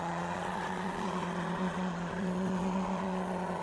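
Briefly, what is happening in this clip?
Off-road 4x4's engine revving hard while its big tyres spin and churn in deep snow.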